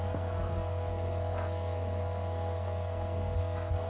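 Steady low electrical mains hum with a few fainter steady tones above it.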